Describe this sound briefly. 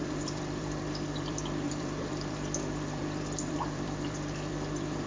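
Aquarium filter running: water trickling into the tank over a steady low hum, with scattered small ticks and drips.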